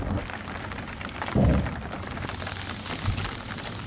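A single heavy thump about one and a half seconds in, with a fainter knock near the end, over a steady background hiss.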